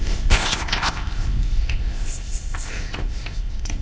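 Light jingling and rustling in a few bursts, with sharp clicks near the end, over a steady low hum.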